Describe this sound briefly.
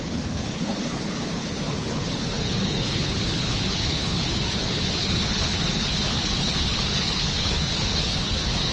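River waterfall in high flow, brown whitewater pouring and churning over rock ledges.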